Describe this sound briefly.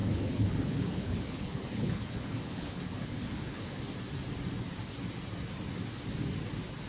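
Heavy rain pouring steadily.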